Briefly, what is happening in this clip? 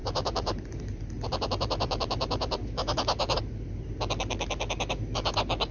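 Southern red-billed hornbills calling: a series of rapid clucking bursts, some short and some drawn out, repeating over and over.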